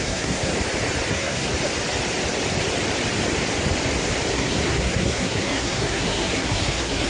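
Steady rush of falling and flowing water from a waterfall and the rocky stream below it.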